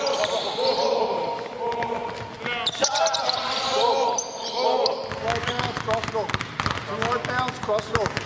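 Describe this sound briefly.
Basketballs dribbled hard on a hardwood gym floor.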